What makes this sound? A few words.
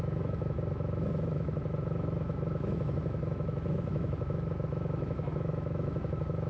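motorcycle engine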